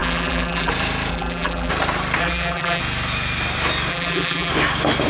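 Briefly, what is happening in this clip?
An engine running steadily at a constant speed, with a few light knocks of tools on wood.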